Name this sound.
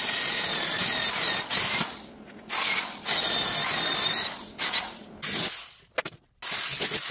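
MIG welder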